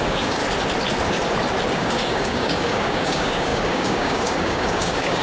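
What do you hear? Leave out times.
Steady rush of running water with scattered faint ticks of drops.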